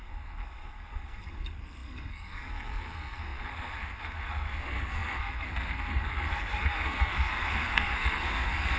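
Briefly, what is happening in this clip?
Wind rushing over a helmet-mounted camera's microphone as a road bike descends, a steady deep buffeting and hiss that grows steadily louder as speed builds.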